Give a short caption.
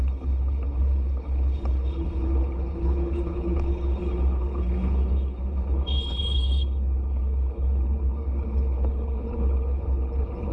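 Busy street traffic heard from a moving vehicle: a steady deep rumble with the noise of passing motorbikes and cars.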